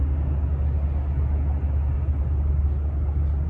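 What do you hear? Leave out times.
Low, steady engine rumble of a large ship passing in fog, slowly growing louder.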